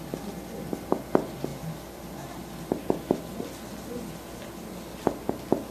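Short sharp clicks and taps close to the microphone, coming in small clusters of two to four, over a faint steady low hum.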